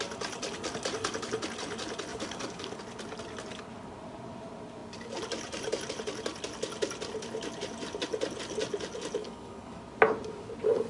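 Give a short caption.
Sugar and 20% alcohol sloshing and rattling in a closed glass jar shaken rapidly by hand, to dissolve the sugar. The shaking comes in four long spells with short pauses between.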